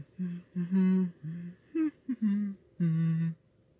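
A person humming a string of short notes at changing pitch, ending with a short laugh.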